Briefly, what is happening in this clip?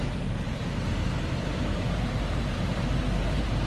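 Thaco Forland FC950 4WD truck's diesel engine pulling under a heavy load of acacia logs on a dirt forest track.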